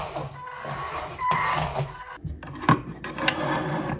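A small wheeled combat robot's geared drive motors whining, rising and falling in pitch as it drives and turns on a hard floor. About halfway through the sound changes to scattered clicks and knocks of parts being handled on a desk, with one sharper knock.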